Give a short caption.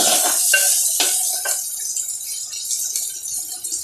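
Sprouts, garlic and green chillies sizzling in hot oil in a pot.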